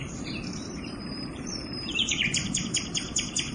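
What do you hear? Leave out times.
Several wild birds singing and calling, with many short chirps and trills overlapping.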